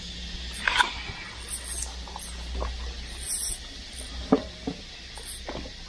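Clothing brushing and rubbing against the camera and its microphone, with scattered small clicks and scratches and a few short squeaks, over a steady low rumble.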